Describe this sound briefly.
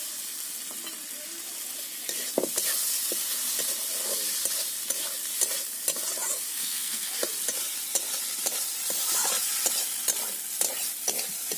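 Fish pieces in spice paste sizzling in hot oil in an iron kadai, with a steady hiss throughout. A spatula stirs and scrapes the pan, giving frequent short clicks and scrapes over the sizzle.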